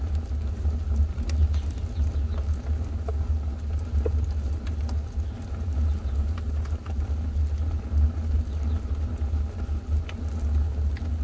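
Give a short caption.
Fire burning in a homemade wood stove during its burn-in firing: a steady low rumble with an occasional sharp crackle.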